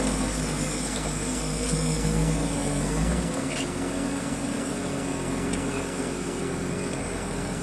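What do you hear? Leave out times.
Diesel engine of a grapple-equipped heavy machine running at working revs. Its pitch rises and drops a few times as the boom and grapple hydraulics are worked.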